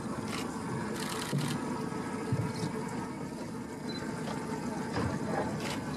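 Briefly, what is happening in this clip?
Steady hum of an idling boat motor with water sounds, broken by a few sharp knocks.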